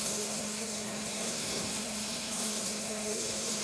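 Crankshaft grinder's abrasive wheel grinding a journal on an L10 Cummins diesel crankshaft under a stream of coolant: a steady hiss over a low hum, with a second steady tone joining about two and a half seconds in. The wheel is being fed in about ten thousandths of an inch to grind an out-of-round journal back toward round.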